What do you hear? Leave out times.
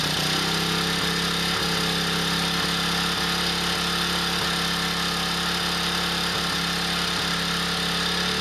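Wheel Horse 5500 portable generator's overhead-valve engine running after its first start since a damaged rocker arm and push rod were repaired.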